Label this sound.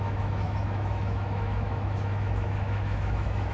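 electric train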